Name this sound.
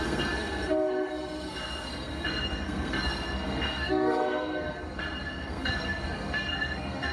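train horn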